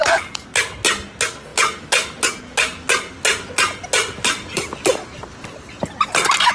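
A metal pot lid struck in quick, evenly spaced sharp strikes, about three a second, each with a short ring. A voice cries out briefly near the end.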